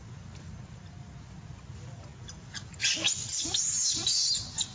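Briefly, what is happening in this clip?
Young long-tailed macaque screaming in distress.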